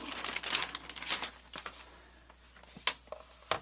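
Thin clear plastic wrapping crinkling and rustling as a laptop is slid out of it, then a few light knocks as the aluminium laptop is handled and set down on a desk, the sharpest about three seconds in and near the end.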